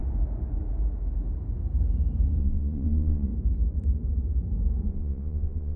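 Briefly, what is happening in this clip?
Low, steady rumble of a car driving slowly, heard from inside the cabin.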